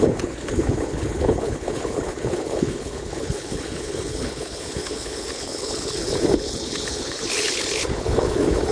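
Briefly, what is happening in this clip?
Wind buffeting the microphone over the rolling noise of a bicycle being ridden.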